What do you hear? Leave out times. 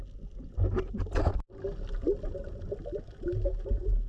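Underwater sound picked up by a camera in its housing: a low, muffled rumble of water movement with scattered clicks and knocks.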